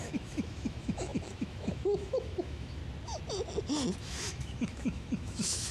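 Muffled, squeaky stifled laughter and hums through closed lips from people with their mouths stuffed full of marshmallows: many short chirps, each sliding up or down in pitch.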